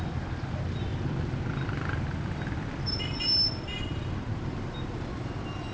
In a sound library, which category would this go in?
Soundscapes > Urban